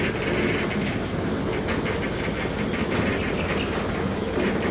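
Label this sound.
bird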